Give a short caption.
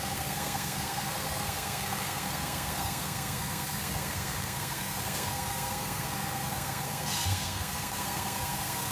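Steady running noise from motorcycle tire vulcanizing press machinery: an even hiss over a low hum, with two steady whining tones.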